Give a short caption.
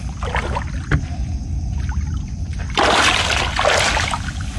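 Shallow water splashing and trickling as a barramundi is released by hand.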